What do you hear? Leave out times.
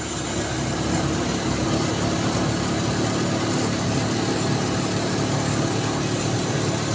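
Motorcycle tricycle engine running while riding in its sidecar, with road noise.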